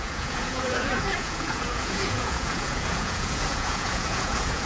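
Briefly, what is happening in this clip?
Rushing canal water with paddles splashing as narrow flat-bottomed boats are driven through it, under faint chatter of onlookers. A single sharp knock comes late on.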